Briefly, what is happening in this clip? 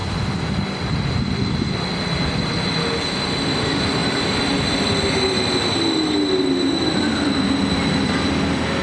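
Freight train at a station, with a steady low rumble throughout.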